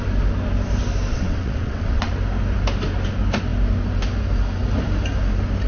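Steady low mechanical drone of running machinery, with a few scattered sharp knocks and clatters.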